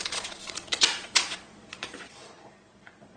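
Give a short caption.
Granulated erythritol poured from a bag into a ceramic bowl.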